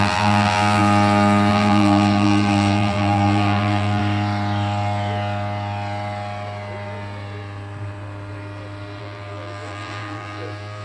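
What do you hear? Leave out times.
Engine and propeller of a large-scale RC Bell P-39 Airacobra model on its takeoff run. It starts at low throttle.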